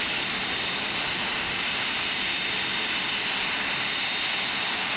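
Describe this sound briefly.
Boeing 747-8F's four GEnx turbofans running at taxi power: a steady jet rumble and hiss with a thin, high, steady whine on top.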